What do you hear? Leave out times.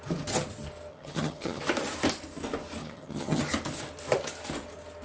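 Cardboard box being opened and unpacked by hand: an irregular run of cardboard rustling and scraping and plastic wrap crinkling, with a few sharp knocks.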